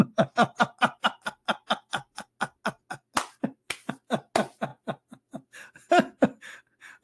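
A man laughing hard: a long run of rapid ha-ha bursts, about five a second, that slows and trails off near the end.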